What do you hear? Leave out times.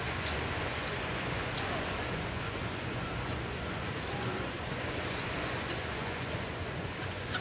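Steady hiss of wind and surf on a shingle beach, with scattered small clicks and a few faint gull calls.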